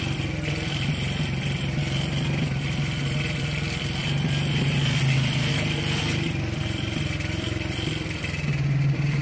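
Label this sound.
vehicle engine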